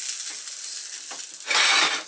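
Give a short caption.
Steak sizzling in butter in a hot cast iron skillet, handled with tongs.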